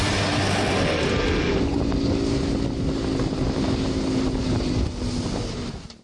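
Mercury outboard motor on a ski-racing boat running at speed: a steady engine drone with wind noise on the microphone. It cuts off suddenly about six seconds in.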